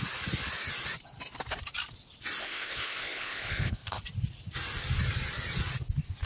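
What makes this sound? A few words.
spray can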